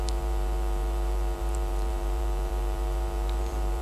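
Steady low electrical mains hum from the sound system, unchanging throughout, with a couple of faint ticks.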